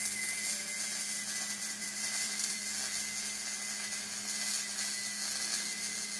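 Wire-feed (MIG) welder running a steady arc on the steel frame rail of a Ford F-150, a continuous hiss with a low hum, welding a patch over rust repair coated in acid-etch primer rather than weld-through primer.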